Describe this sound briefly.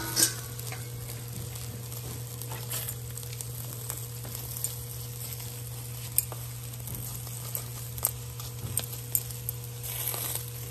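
Pork belly and chicken leg quarters sizzling on a grill, with scattered crackles and pops from the dripping fat.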